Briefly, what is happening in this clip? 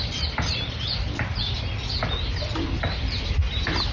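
Birds chirping over a steady low wind rumble on the microphone.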